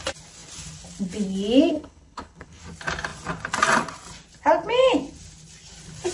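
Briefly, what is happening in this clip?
A young child talking and vocalising in short, high-pitched phrases, with scattered clicks and rustling as artificial Christmas tree parts are handled.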